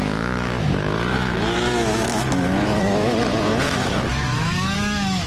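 Several dirt bike engines revving hard under load on a steep hill climb, their pitch rising and falling repeatedly as the riders work the throttle.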